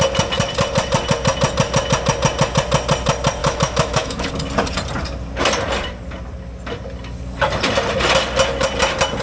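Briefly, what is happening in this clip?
Hydraulic excavator running under load while its bucket works a rocky cut slope.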